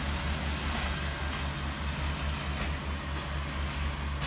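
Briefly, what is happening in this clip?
Class 142 Pacer diesel railbus departing, its diesel engine running with a steady, low throbbing drone.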